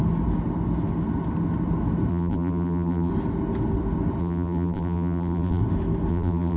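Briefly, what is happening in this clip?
Cabin noise inside a Boeing 737-900 taxiing, its CFM56-7B engines at idle: a steady rushing noise with a low hum.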